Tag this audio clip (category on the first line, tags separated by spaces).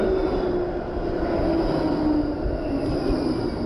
Sound effects > Vehicles
tramway transportation vehicle